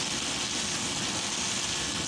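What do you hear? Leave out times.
Vacuum cleaner running steadily, its hose sucking dry cereal and marshmallow pieces out of a bucket: a constant motor hum under a loud rush of air, which dips briefly several times.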